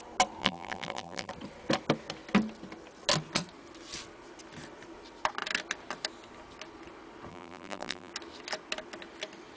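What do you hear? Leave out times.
Irregular clicks, taps and knocks of hands handling twine tied around a wooden sewing-machine case, with its small metal hook knocking against the wood, over a faint steady hum.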